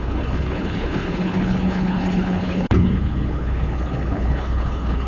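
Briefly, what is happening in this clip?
Diesel engine of heavy earthmoving machinery running steadily.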